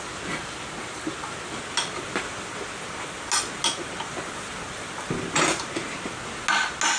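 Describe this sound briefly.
Metal pump housing parts knocking and clinking as they are stacked and set in place during reassembly of an electric sewage pump.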